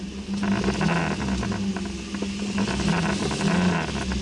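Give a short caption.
Scooter engine running steadily while riding.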